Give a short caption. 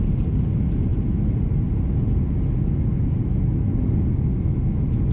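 Cabin noise of a Boeing 767-300 airliner landing: a steady, loud rumble of engines and airflow.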